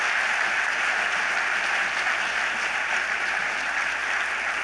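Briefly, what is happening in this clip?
Audience applauding.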